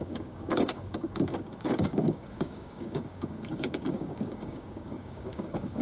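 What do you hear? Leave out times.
Irregular plastic clicks, taps and scraping from the dashboard air-vent trim of an Audi A6 C7 as a thin plastic card is worked into the gap around the vent and the vent is pressed and levered.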